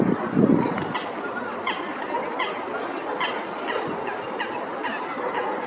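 Lakeside outdoor sound: a bird repeating short, falling chirps about once a second, over a steady high-pitched insect drone.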